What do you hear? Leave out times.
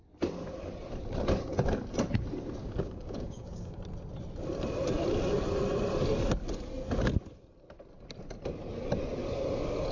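Razor electric dirt bike being ridden: the electric motor and chain drive whine steadily, the pitch wavering as the speed changes, with frequent knocks and rattles from bumps.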